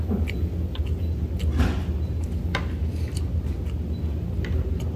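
Sparse light clicks and taps from eating at a table, utensils on dishes and mouth sounds, over a steady low hum; one click about one and a half seconds in is a little louder.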